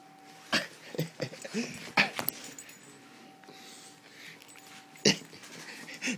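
Rhodesian ridgeback breathing hard and making short throaty noises as it play-mouths a person's arm. A few loud bumps of the dog's body against the phone come about a second in, about two seconds in, and near the end.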